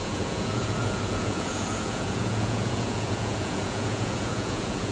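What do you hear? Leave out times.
Orbital ring stretch-wrapping machine running: a steady mechanical noise from the rotating ring, its drive and the roller conveyor, with a thin whine that comes and goes.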